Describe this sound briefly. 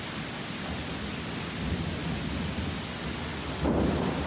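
Thunder rumbling again and again over steady heavy rain.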